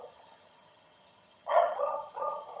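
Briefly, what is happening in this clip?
A dog barking: three runs of loud barks.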